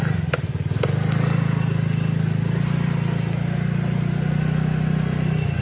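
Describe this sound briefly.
Motorcycle engine running steadily at low speed over a rough, potholed dirt road.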